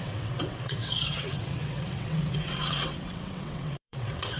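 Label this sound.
stirring spoon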